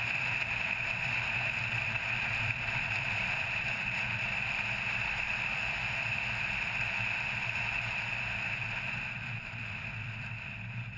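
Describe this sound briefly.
Car engine and tyre noise while driving at a steady pace.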